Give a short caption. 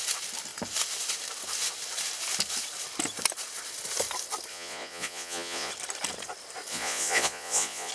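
Hiking boots and trekking poles stepping and clicking on rocky ground, with dry grass and brush rustling and scraping close by: an irregular run of small knocks over a steady hiss.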